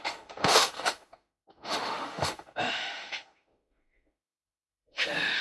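A person breathing out heavily several times: loud breathy exhales, the last coming after a pause of about two seconds.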